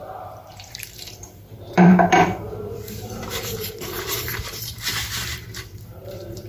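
Water poured from a glass into flour, with a short, loud knock a little over one and a half seconds in. After that comes the soft scraping of a metal fork stirring flour and water into batter in a plastic bowl.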